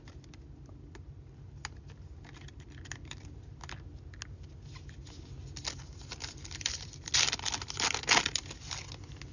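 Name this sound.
card pack wrapper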